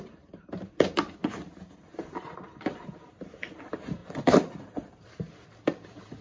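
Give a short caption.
Cardboard shipping box being opened and its packaging handled: irregular scrapes, rustles and knocks.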